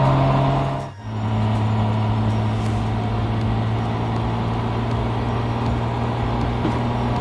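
Porsche 718 Boxster GTS 4.0's 4.0-litre flat-six running at steady revs as the car cruises, a low even drone. It drops out briefly about one and a half seconds in and comes back at a slightly lower pitch.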